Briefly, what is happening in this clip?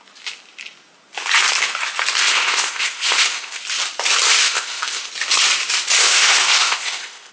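Small plastic bags of diamond-painting resin drills crinkling as they are shuffled and sorted by hand. After a few faint ticks.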